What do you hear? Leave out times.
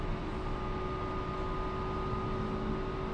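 Onboard running sound of a Tobu 9000 series armature-chopper electric train car: steady motor and chopper hum with several held tones, a few rising slowly in pitch, over rail noise.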